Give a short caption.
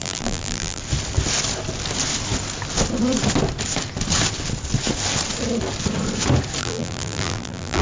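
Fabric cat play tunnel rustling and crinkling in irregular bursts as a miniature dachshund bites and tugs at it and it is shaken about.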